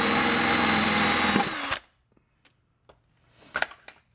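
Cordless drill running steadily as a long bit bores through a plug in the truck's body panel. It slows and stops about two seconds in, followed by a few faint knocks.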